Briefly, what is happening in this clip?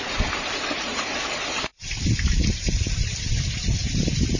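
Water jetting and spraying through gaps in a dam's closed iron sluice gate, a steady rushing noise, forced out by a reservoir nearly full to overflowing after rain. The sound breaks off abruptly for an instant several times.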